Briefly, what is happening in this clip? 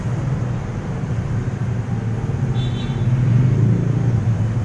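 Steady low rumble of background noise, with a few faint small clicks from the metal parts of a flashlight being handled.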